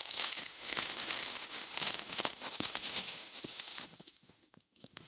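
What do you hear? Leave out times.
Dry fallen leaves crackling and crunching close to the microphone in irregular stretches with short pauses, as someone moves about in the leaf litter.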